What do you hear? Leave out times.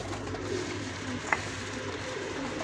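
A flock of domestic pigeons cooing in low, repeated coos.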